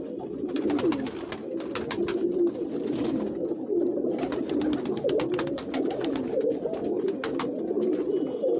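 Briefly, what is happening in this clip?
A flock of domestic pigeons cooing continuously, many birds overlapping at once, with occasional short clicks.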